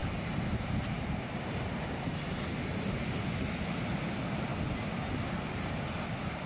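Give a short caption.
Rough sea surf breaking and washing up a beach: a steady rush of waves, with wind buffeting the microphone.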